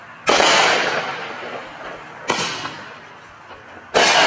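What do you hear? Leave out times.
Heavy Load 'Hellraiser' 500g 16-shot double-breaker fireworks cake firing.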